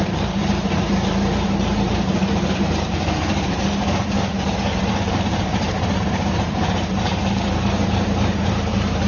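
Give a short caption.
Big-block Chevrolet V8 in a 1981 Malibu drag car idling steadily, running again after about fifteen years in storage.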